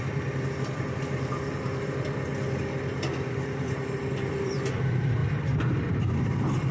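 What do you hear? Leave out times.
Freightliner roll-off truck's diesel engine running steadily under load as its hydraulic hoist pulls an empty steel roll-off container up onto the bed. A few metal clanks and bangs from the container on the rails stand out.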